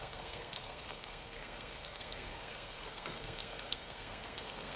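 Belyashi, raw-meat-filled yeast-dough pies, deep-frying in very hot oil: a steady sizzle with sharp pops and crackles scattered all through it.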